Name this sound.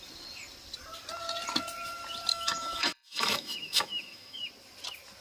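rooster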